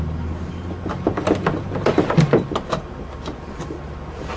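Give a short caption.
Scattered clicks, knocks and rubbing as an external monitor cable is fumbled into the port on the back of a laptop.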